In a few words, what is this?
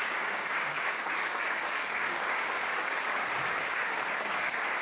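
applause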